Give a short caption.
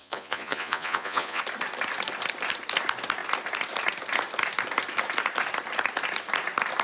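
A small audience applauding.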